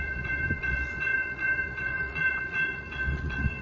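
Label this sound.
crossing bell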